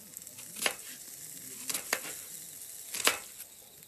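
A knife slicing through a peeled onion and knocking on a wooden cutting board, one sharp cut a little more than once a second.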